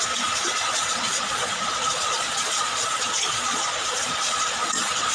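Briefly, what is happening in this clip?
Sliced beef and vegetables sizzling on a hot grill pan, with scattered pops and clicks.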